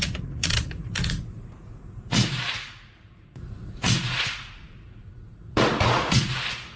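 Three suppressed rifle shots from a .308 Winchester bolt-action rifle with a suppressor, each a sharp report with a short fading tail, about two seconds apart. A few light clicks come first.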